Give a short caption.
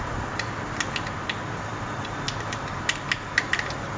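Mustard seeds, urad dal and cumin crackling in hot oil in a small kadai for a tempering: a scatter of sharp pops that grows busier.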